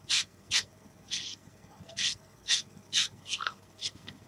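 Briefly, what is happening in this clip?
Stiff paintbrush stroking Mod Podge around the edges of a small wooden box.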